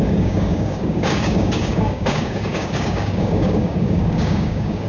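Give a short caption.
Ride noise inside an ED9M-K electric multiple unit under way: a steady low rumble and hum from the running gear, with sharp clacks as the wheels cross rail joints several times.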